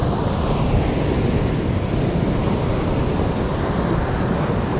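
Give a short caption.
Steady wash of sea waves and surf, with wind buffeting the microphone on a kayak out at sea.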